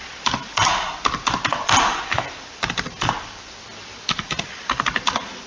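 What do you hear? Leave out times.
Computer keyboard typing: quick, uneven keystroke clicks, some louder than others.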